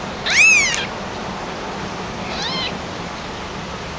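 Very young Persian kitten mewing twice: a loud, high-pitched mew that rises and falls about half a second in, then a fainter, falling mew about two and a half seconds in.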